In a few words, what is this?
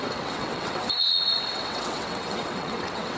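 whistle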